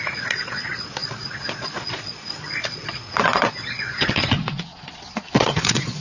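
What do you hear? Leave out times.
Bamboo poles and strips being handled and fitted, rustling and clattering in irregular short bursts, with a faint steady high tone in the background.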